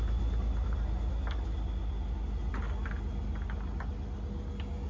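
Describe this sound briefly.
Dump truck engine running with a deep rumble that slowly fades as the truck pulls away with its bed raised. A few sharp knocks come through it.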